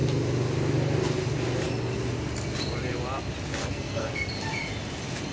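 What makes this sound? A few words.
vehicle engine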